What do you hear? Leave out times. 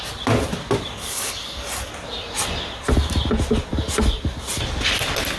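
Wooden chair parts and tools being handled during gluing and clamping: scattered knocks and clicks.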